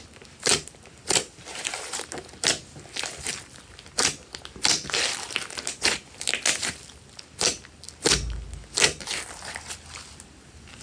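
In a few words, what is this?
slime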